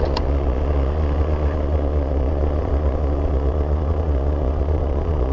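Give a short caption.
Polaris XCR 800 snowmobile's two-stroke twin engine running as a steady low drone whose pitch holds constant, with a few faint clicks.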